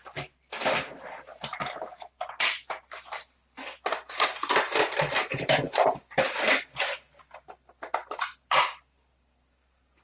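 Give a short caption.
A trading-card box being opened and unpacked by hand: rapid crinkling, tearing and rustling of plastic wrap and cardboard, with sharp clicks of hard plastic card cases.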